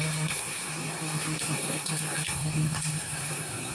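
A few faint, irregular button clicks, about six of them with the loudest about two and a half seconds in, typical of calculator keys being pressed while a sum is worked out. Under them runs a low steady room hum.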